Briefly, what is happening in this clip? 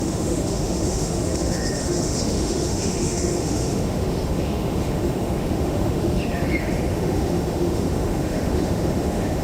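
Outdoor morning ambience: small birds chirping in short scattered bursts over a steady low background rumble.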